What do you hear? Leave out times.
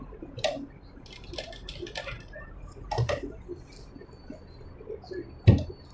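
Domestic sewing machine stitching lace trim onto a blouse: two long runs of steady stitching.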